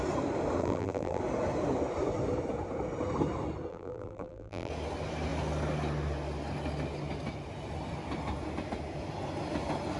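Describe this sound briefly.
Vietnamese passenger coaches passing close by: a steady rumble of wheels on rail with rhythmic clatter as the wheels cross the rail joints.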